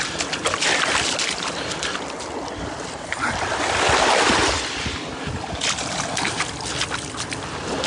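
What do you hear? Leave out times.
Small, calm Gulf waves washing onto a sand beach, with light wind on the microphone.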